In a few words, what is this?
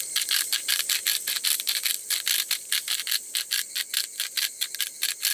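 salt grinder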